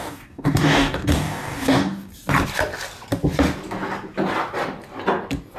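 Paper shoe pattern being cut with a craft knife on a cutting mat and the cut pieces pulled apart and handled: a run of scrapes, rustles and light knocks that grows quieter near the end.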